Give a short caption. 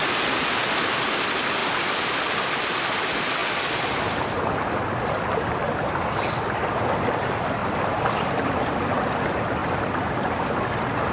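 Running water of a rocky stream.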